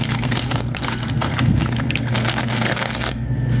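Plastic wrapper of a Twizzlers licorice package crinkling as it is handled and turned over in the hand, stopping a little after three seconds in.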